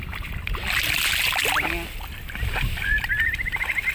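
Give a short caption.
Wind rumbling on the microphone.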